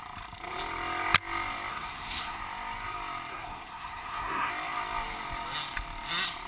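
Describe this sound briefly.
Small pit bike engine running under the rider, revving up and down as it is ridden along a dirt trail, with the clatter of the bike over rough ground.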